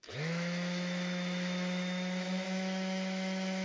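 DeWalt cordless random orbital sander switched on at its top speed setting, 7. It spins up quickly about a quarter second in and runs at a steady pitch, a hum with a whine above it. It is loud: about 99 dB at the sound level meter.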